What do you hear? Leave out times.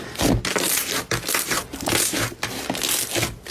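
Hands kneading and pressing a large mass of thick pink slime: a rapid, irregular run of sticky crackles and pops.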